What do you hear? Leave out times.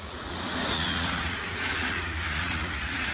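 DB electric locomotive hauling a double-deck regional train passing at speed.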